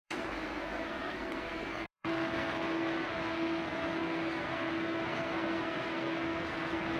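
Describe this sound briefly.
Steady interior noise of a KLIA Ekspres airport train carriage under way.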